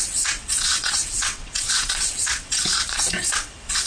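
Curta mechanical pocket calculator being cranked round turn after turn, a sharp click about once a second with softer clicking and rasping of its gears between. Each turn adds the number set on the sliders into the result register, repeated addition that does the multiplication by 8.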